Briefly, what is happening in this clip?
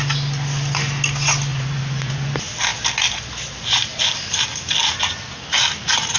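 Steel spoon tapping and scraping against a metal muffin tray as crushed Oreo crumbs are pressed into the cups, in faint, irregular clicks.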